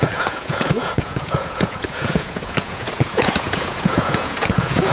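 Many irregular thuds of Gaelic footballs being bounced and soloed off the foot by a group of jogging players, mixed with their running footsteps on artificial turf.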